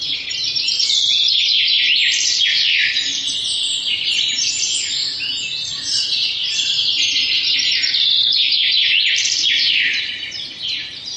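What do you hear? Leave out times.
Many small birds chirping and twittering at once in a dense chorus of quick, high calls.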